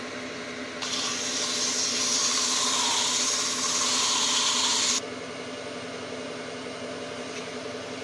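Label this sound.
wood lathe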